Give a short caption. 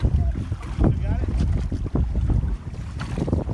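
Wind buffeting the microphone over choppy open water.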